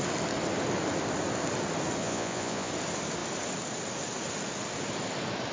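Bay scallops with their coral searing in hot, darkening butter in a frying pan: a steady high sizzling hiss that thins out near the end.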